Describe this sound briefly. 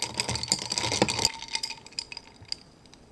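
A series of small handling sounds.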